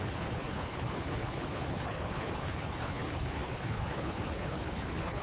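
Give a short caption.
Creek water cascading over stepped rock ledges and a small waterfall: a steady, unbroken rush of falling water.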